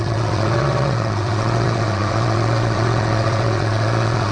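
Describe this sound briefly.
Twin-turbo 427 cubic-inch LS-based V8 running steadily as the car drives along, a loud, deep drone with only small changes in pitch.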